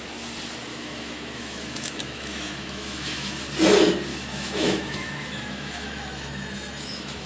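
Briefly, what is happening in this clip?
Steady hand rubbing or scrubbing on a floor surface.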